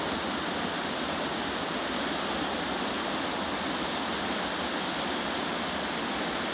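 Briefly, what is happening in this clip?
Selfoss, a wide horseshoe waterfall of glacial meltwater, pouring over a cliff edge in a loud, steady rush of water.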